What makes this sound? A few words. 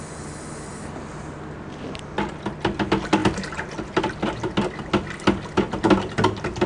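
faucet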